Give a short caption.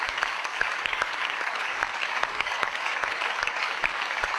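A large theatre audience applauding, long and steady.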